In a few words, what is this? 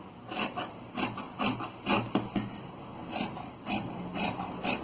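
scissors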